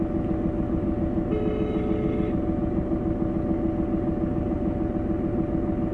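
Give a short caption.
Phone ringback tone heard over speakerphone.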